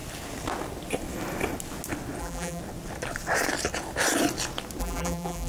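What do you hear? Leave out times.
A person biting and chewing a crusty layered pastry, close to the microphone: a run of small crunches and clicks.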